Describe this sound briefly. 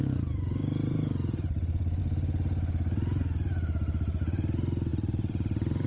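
Honda CRF230F dirt bike's air-cooled single-cylinder four-stroke engine running while being ridden.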